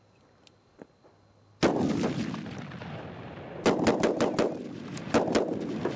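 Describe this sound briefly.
AR-15 pistol firing steel-cased ammunition semi-automatically: one shot.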